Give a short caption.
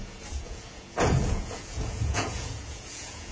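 Kitchen handling sounds: an irregular series of knocks and bumps as things are moved about at the counter and sink.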